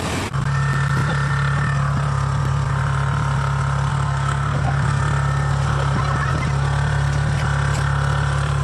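Kubota Harvesking combine harvester's diesel engine running steadily: a constant low hum with a fainter, higher machine whine over it.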